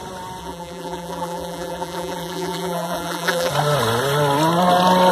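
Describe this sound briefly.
Radio-controlled model boat's motor running as the boat approaches across the water, growing steadily louder.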